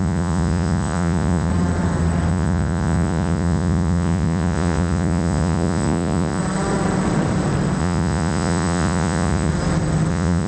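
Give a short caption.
A model aircraft's motor and propeller droning steadily, heard through a camera mounted on the plane. Its pitch rises and falls several times as the throttle changes, over a constant high whine.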